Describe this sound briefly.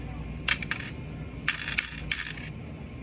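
Cash register drawer being counted by hand: coins clinking and rattling in irregular clusters as they are picked through in the till's coin tray.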